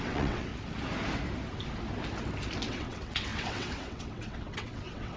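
Plastic candy-bar wrapper crinkling and rustling, with small scattered crackles, as a Kit Kat is unwrapped by hand.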